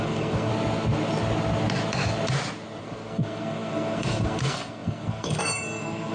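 Ball-peen hammer striking a metal punch held against a small brushed DC motor, tapping a part back into place. About six sharp metallic taps, the last ringing briefly.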